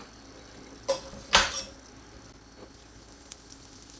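A few knocks of kitchenware, a glass butter dish and a spatula being handled, the loudest about one and a half seconds in with a short ring. Under them a faint steady hiss of butter and olive oil starting to heat in a frying pan.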